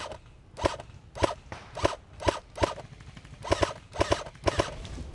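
Airsoft rifle firing about ten single shots, each a sharp pop, spaced unevenly about half a second apart.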